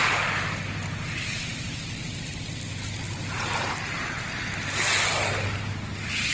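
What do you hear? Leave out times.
Small waves washing in and out on a pebble shore.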